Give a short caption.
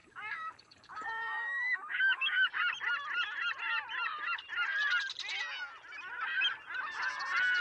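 A flock of birds calling, many calls overlapping, with frequent louder flurries.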